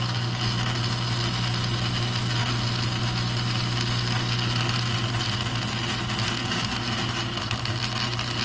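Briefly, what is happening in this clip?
Whirlpool dishwasher circulation pump motor (W10816492) powered on the bench, giving a steady hum while its rotor jumps about instead of spinning smoothly: a failed pump, which the owner puts down to a cheap bearing.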